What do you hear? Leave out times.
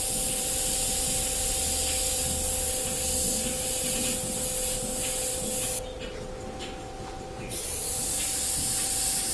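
Gravity-feed airbrush spraying paint in a steady hiss.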